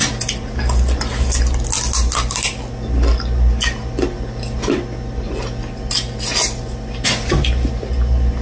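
Snow crab leg shells cracking and snapping apart in the hands, close to the microphone, with chewing between the cracks. The sharpest cracks come in a cluster about two seconds in, with more scattered through the rest.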